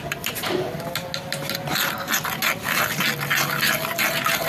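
A spoon stirring a runny mix of milk, oil, egg, yeast and sugar in a glazed earthenware bowl. It makes quiet, irregular clicks and scrapes against the bowl, several a second.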